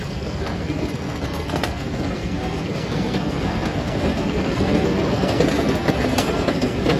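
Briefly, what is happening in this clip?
Class 47 diesel locomotive 47449 working a train past.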